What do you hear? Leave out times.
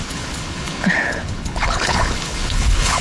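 Water splashing in a few separate bursts as a rainbow trout is worked into a landing net at the water's edge, over a steady low rumble.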